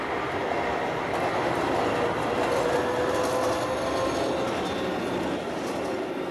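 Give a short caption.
An Athens light-rail tram passing close on street track.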